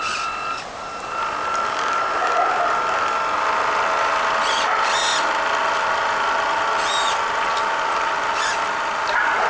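Radio-controlled model boat's motor giving a faint, steady whine that dips briefly about half a second in, with a few short chirps or clicks over it.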